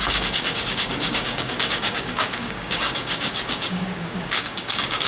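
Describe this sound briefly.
A small wooden model part sanded by hand on a sanding stick.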